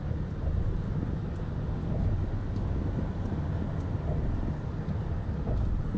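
Steady low rumble of road and wind noise inside a car at highway speed, with wind buffeting the microphone.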